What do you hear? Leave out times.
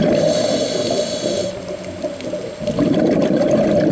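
Scuba diver breathing through a regulator underwater, heard through the camera housing.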